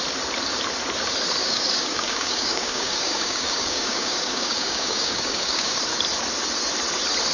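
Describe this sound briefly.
Small forest waterfall splashing steadily into a pool, with summer insects shrilling continuously in the high range.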